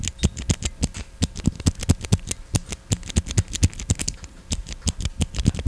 Sound effects > Objects / House appliances
I use my mechanical pencil and click it multiple times.